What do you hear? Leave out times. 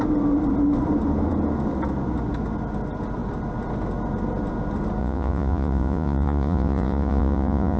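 Engine and road noise of a moving vehicle heard from inside its cab, a steady drone with a few short knocks and rattles.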